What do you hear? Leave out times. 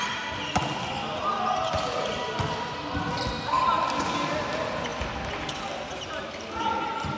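Indoor volleyball rally: the ball struck again and again by hands and forearms, amid players' shouts and calls.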